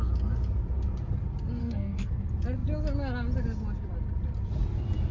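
Low steady rumble of a car's engine and tyres heard from inside the cabin while driving, with a faint voice in the middle.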